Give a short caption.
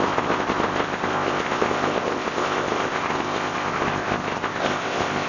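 Steady rain falling on flooded ground and standing floodwater, a dense, even patter of drops.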